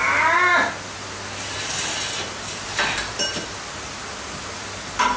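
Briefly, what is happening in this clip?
A steady background hiss.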